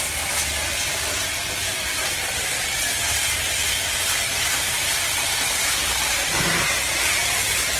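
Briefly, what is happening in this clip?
Hose-end foamer sprayer (Weaver Pro foamer) hissing steadily as it blasts shampoo foam onto a dry heifer's coat.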